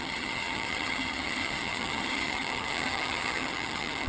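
Steady rushing of river whitewater around a paddle raft running a rapid.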